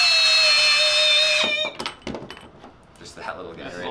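Cordless drill-driver running at a steady high speed as it takes the bottom part off a juggling torch, then stopping with a short falling whine a little under two seconds in. A few light clicks follow.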